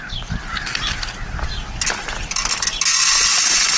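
Hand-cranked Cyclone bag seed broadcaster being worked. Faint handling and a few clicks of the mechanism come first, then from about three seconds in the crank turns with a steady whirring hiss of gears and seed being spread.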